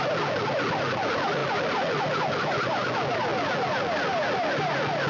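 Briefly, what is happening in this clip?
Banks of horn loudspeakers blasting a loud, siren-like effect.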